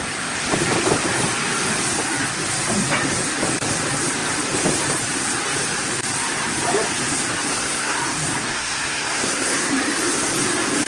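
Steady hiss with scattered light knocks and clicks, the metal pipe clamps and wooden frame being handled and adjusted on a wooden tabletop.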